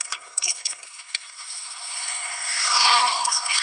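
A motor vehicle's engine hum with a few steady, slightly wavering tones, swelling as it passes about three seconds in, with scattered light clicks and a few brief high chirps.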